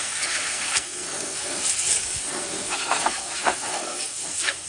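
Compressed air hissing steadily, with several louder blasts, blowing dust out of the inside of a desktop computer case.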